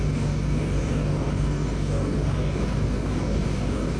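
Mahindra Scorpio's AC blower running, with air rushing from the dash vents over the idling engine. A steady hum comes in just after the start. The AC has just been recharged with gas and is blowing again.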